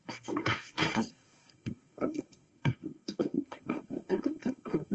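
Hockey trading cards handled on a tabletop: a few soft rustles as cards slide against each other, then a run of irregular light taps and flicks as cards are flipped and set down.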